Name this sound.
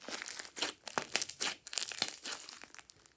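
slime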